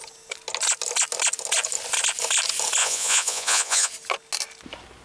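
Ratchet working the cylinder head bolts on a Briggs & Stratton 6.75 mower engine to remove the head: a rapid, dense run of clicking and rattling starting about half a second in and stopping shortly before the end.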